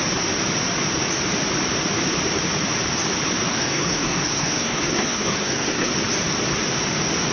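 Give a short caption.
Steady rush of water over rocks in a small stream's rapids.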